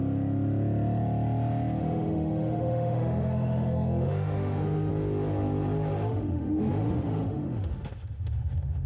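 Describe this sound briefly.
Formula offroad buggy's engine heard from inside the open cockpit, revved up and down over and over as the throttle is pumped on a steep dirt climb.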